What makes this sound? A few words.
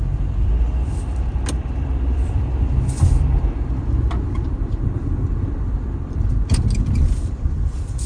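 car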